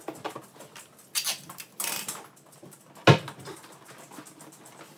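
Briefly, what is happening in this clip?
Cardboard box being cut and handled at a table.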